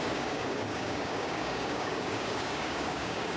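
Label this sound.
subway train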